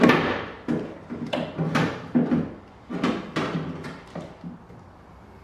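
Hotpoint washing machine motor unit being worked and slid out of its mounting on the plastic tub: a run of scraping knocks and clunks over about four seconds, then it stops.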